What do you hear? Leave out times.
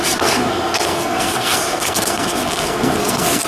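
Crisp paper pages of a handmade journal being turned and handled: crinkling, rustling and sharp little snaps of paper in irregular bursts.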